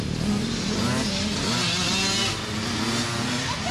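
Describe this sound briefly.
Several dirt bike engines, mini bikes among them, running and revving up and down, their pitch rising and falling constantly as the throttles open and close.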